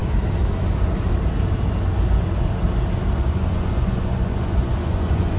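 Kia Bongo III Coach campervan cruising on the highway, heard from inside the cabin: a steady low drone of engine and road noise.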